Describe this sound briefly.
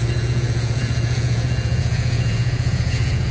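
A train running close by: a heavy, steady low rumble from the passing train.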